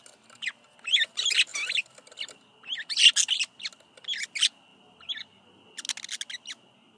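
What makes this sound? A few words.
budgerigar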